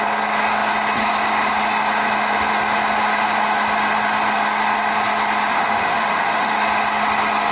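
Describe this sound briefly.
Heat gun standing upright on its base and running steadily: an even rush of fan-blown air with a constant low hum. It is shrinking heat-shrink tubing on a wiring harness held over its nozzle.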